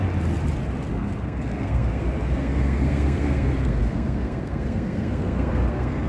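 Street traffic noise: a steady low rumble of road vehicle engines, with a deeper hum that grows stronger about one and a half seconds in.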